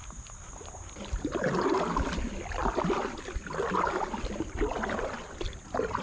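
Kayak paddle strokes splashing through river water, about one stroke a second, starting a second in.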